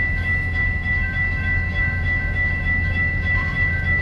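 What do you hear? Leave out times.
Railroad grade-crossing warning bell ringing rapidly and steadily while the crossing signals flash, over a steady low rumble.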